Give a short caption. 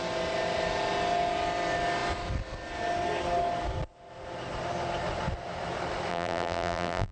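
NS DE II diesel-electric railcar moving slowly past close by: engine and running gear rumbling, with several steady high tones from the wheels and machinery.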